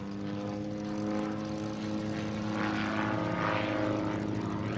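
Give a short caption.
Seven-cylinder 800 cc VM R7 radial engine of a giant-scale RC Stearman PT-17 biplane running in flight, with the propeller turning.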